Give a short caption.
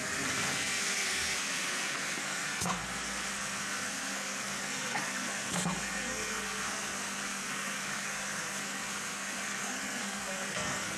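Steady sizzling hiss of batter baking on the hot plates of a round rotary waffle sheet baking machine.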